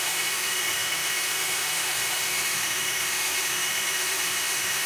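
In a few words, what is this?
drill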